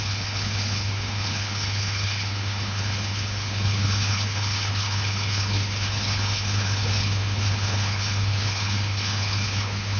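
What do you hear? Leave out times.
A few light clicks and rustles of metal filings being brushed off a vise.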